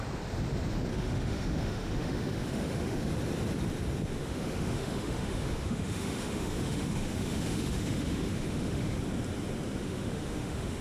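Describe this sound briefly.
Rough surf breaking and washing up the beach in a steady rush, mixed with strong wind buffeting the microphone.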